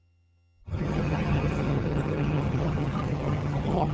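Silence for nearly a second, then a steady low rumble of motorsport starting-grid background noise sets in, with faint voices near the end.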